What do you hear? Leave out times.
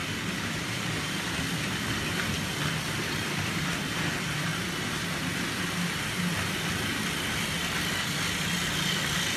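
Plarail battery-powered toy trains running on plastic track: small electric motors whirring and wheels rattling.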